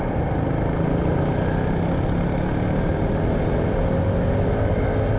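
Yamaha NMAX 155 scooter under way: steady engine and road noise with a heavy low rumble, and a faint whine that glides up and down in the second half.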